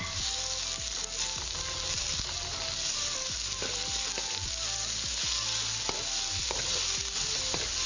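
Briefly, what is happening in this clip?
Chopped red onion and minced garlic sizzling steadily in hot oil in a wide metal pan, stirred with a wooden spatula that clicks and scrapes against the pan.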